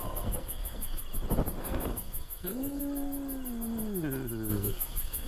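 Night insects chirping in a fast, steady, high-pitched pulse throughout. About two and a half seconds in, a drawn-out call of about two seconds rises, holds, then falls in pitch.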